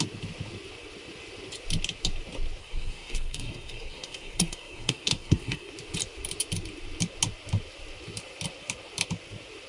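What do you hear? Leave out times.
Irregular light clicks and taps of small metal parts being handled: a Leupold QR scope base and its screws being fitted onto a Tikka T3x rifle's receiver, in scattered clusters with short pauses.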